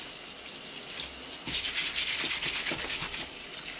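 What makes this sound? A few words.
tap water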